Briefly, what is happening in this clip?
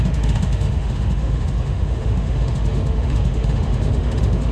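Diesel-electric freight locomotive idling with a steady low rumble.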